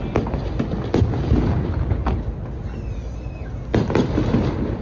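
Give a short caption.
Fireworks shells bursting in the sky.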